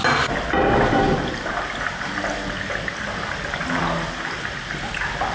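A sharp knock or two near the start as a plastic ladle is set down on a plate, then a faint steady hiss of cooking from the stove, where a pot of spiced water is heating.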